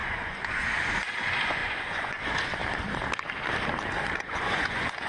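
Ice hockey skates scraping and gliding on the rink ice, with a low wind rumble on the player-worn camera and scattered sharp clacks of sticks and puck.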